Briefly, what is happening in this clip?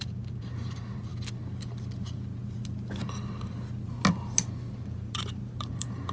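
Small metal tools, tweezers and a flat pry tool, clicking and scraping against a GoPro camera's metal frame and battery-holder shielding as a part is worked loose. There are a dozen or more faint, separate clicks at uneven intervals over a steady low hum.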